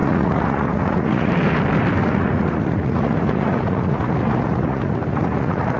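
Loud, steady deep rumble of Mount Etna's crater venting smoke and steam, swelling slightly about one and a half seconds in.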